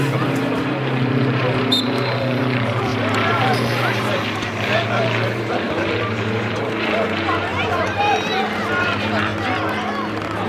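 A steady low engine drone whose pitch shifts up and down every second or so, under scattered distant voices from the pitch.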